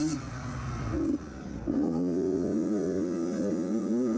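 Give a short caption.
Dirt bike engine ridden hard around a motocross lap, its pitch climbing again and again as it winds up through the gears, breaking off between climbs as the throttle is shut.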